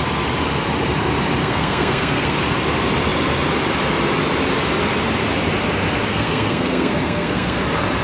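Large diesel bus engine running steadily, heard as a continuous low rumble.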